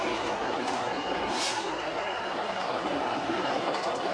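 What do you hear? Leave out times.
Electric light-rail train rolling slowly along the platform: a steady rumble of wheels with an even electric motor hum.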